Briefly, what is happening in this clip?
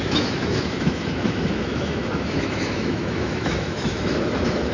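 Freight train cars rolling past: a steady rumble of steel wheels on the rails, broken by occasional sharp clacks.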